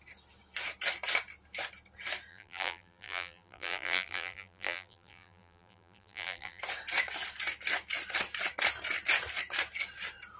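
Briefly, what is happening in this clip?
Wooden pepper mill being turned by hand, its grinder crunching peppercorns in quick runs of dry clicks.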